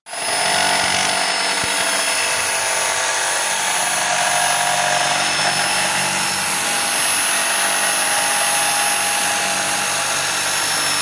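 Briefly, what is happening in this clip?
CAT DX57 electric jigsaw sawing a wooden beam with its base tilted to 45 degrees, running steadily with a high whine.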